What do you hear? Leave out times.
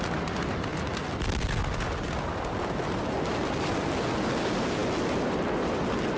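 A huge explosion heard at close range: a loud continuous roar full of crackling.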